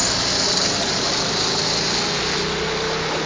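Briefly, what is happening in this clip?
Go-kart engine running continuously, its drone wavering slightly in pitch, over a steady rushing noise.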